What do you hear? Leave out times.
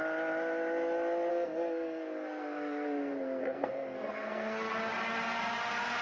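Race car engines at full throttle up a hill-climb course, revving hard. The pitch climbs and drops back sharply at each gear change.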